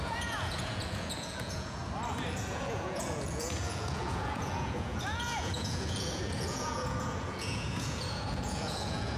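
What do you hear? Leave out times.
Basketball game sounds echoing in a large gym: a ball dribbling on the hardwood floor and sneakers squeaking, over continuous background voices of players and spectators.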